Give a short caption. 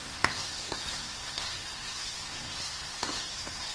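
Chicken pieces sizzling in hot oil in a non-stick kadai, stirred with a spoon that scrapes and knocks against the pan. A few sharp clicks stand out.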